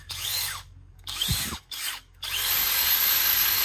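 FLEX 24V brushless impact driver spinning free with no load at its top speed setting. The trigger is released and pulled in quick blips, so the motor whine drops away and climbs back up about three times, then holds steady near the end.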